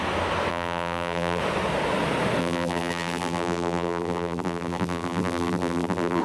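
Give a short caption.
EP20 dual-system electric locomotive and its Talgo 250 'Strizh' coaches passing at speed.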